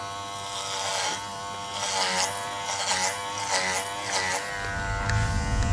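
Kenchii Flash 5 cordless adjustable-blade dog clipper buzzing as it is pushed through a thick, dirty coat. Its pitch dips briefly several times as the blade takes load.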